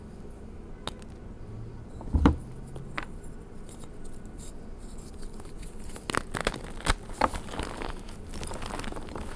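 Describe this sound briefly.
Hands crushing and squeezing crumbly reformed gym chalk, powder and broken chunks, making dense crunching and crackling.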